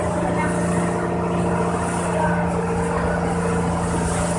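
Pump boat's engine running at a steady, even drone while the boat is underway, with water rushing and splashing along the hull and outriggers and swelling and fading every second or so.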